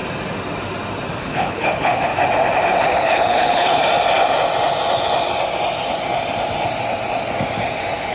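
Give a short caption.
Model train rolling past close by.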